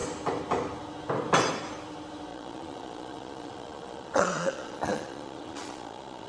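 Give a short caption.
Several sharp knocks and clatters, each with a short ring.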